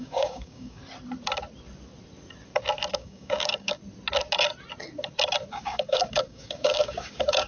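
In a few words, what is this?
clicks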